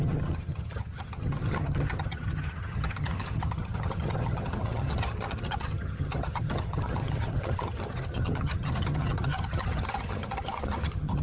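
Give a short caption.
KingSong S22 electric unicycle riding down a dirt mountain-bike trail: an uneven run of knocks and rattles from the tyre and suspension going over the ground, over a heavy low rumble.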